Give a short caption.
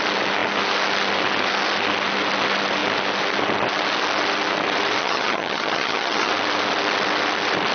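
Wind rushing over the onboard camera's microphone on a Slow Stick electric RC plane in flight, with the steady hum of the motor and propeller underneath.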